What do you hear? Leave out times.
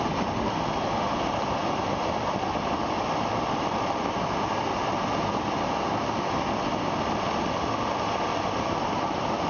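Homemade electric jet engine running steadily and loudly: a brushless electric motor spins a centrifugal compressor, and kerosene burns in the combustion chamber.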